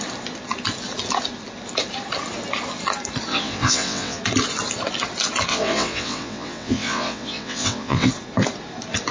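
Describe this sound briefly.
Wooden spatula stirring a thick, wet egg-and-flour batter in a plastic bowl: faint wet squelching with irregular sharp clicks as the spatula knocks the bowl.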